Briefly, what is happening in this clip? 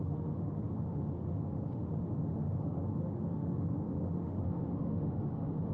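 Steady low rumble of car cabin road and engine noise while riding in a moving car.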